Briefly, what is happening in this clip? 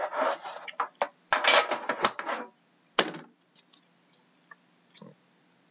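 Handling of a metal trading-card tin and the shrink-wrapped card box inside: a sharp click.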